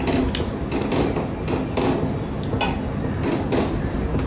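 Soft, irregular clicks and taps of kitchen utensils and cookware, a few to the second at most, over a steady low hum.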